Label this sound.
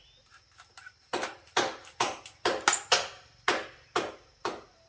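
chopping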